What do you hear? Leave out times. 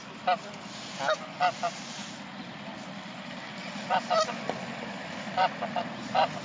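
Canada goose honking in many short, sharp calls in irregular runs: a goose defending her goslings against a swan.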